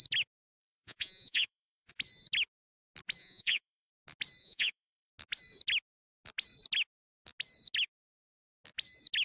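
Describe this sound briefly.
Tailorbird lure call ('prenjak atas' / 'ciblek klawu'): a sharp, high double chirp with a falling tail.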